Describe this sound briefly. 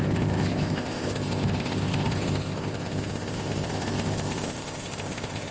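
Live-steam model truck's small steam engine running steadily as the truck drives, a rapid, even beat.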